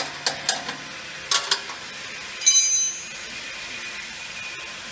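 Spanner clicking and clinking against a bolt and galvanised steel sheet-metal, about seven sharp knocks in the first two seconds, then a short ringing metal clang near the middle.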